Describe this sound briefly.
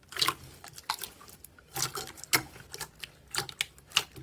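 Clear slime squeezed by hand under water in a bowl, making scattered wet pops and squelches.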